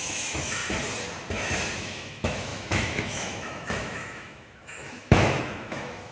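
Punches and kicks landing on a hanging heavy punching bag: a string of irregular thuds, the loudest a little over five seconds in.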